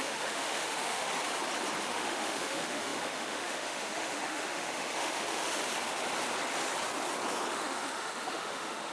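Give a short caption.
Harbour water washing and lapping, a steady rushing noise that swells and eases.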